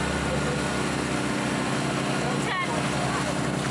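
An engine running steadily at a constant speed, a continuous even hum with no revving.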